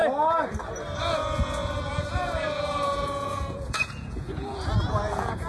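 Voices shouting from the ballpark, including one long held call lasting about three seconds. About three and a half seconds in comes a single sharp crack of a baseball bat hitting the ball, followed by more shouts.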